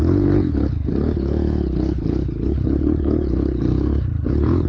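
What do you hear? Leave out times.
Dirt bike engine running hard on a steep trail climb, revving up and down. Short knocks and clatter come from the bike jolting over roots and ruts.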